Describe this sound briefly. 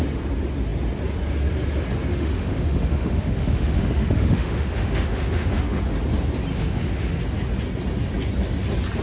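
Freight train rolling past, a steady, loud rumble of wheels on the rails.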